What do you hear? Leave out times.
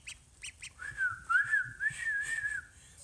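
Newly hatched duckling peeping in a few short, high calls.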